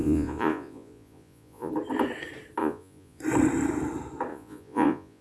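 Cotton swab wiping excess oil from around a small bearing on a metal bracket plate: faint, irregular rubbing and scrubbing in short spells.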